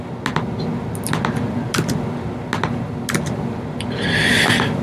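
Computer keyboard typing: scattered single keystrokes, sharp separate clicks at an uneven pace, with a brief soft hiss about four and a half seconds in.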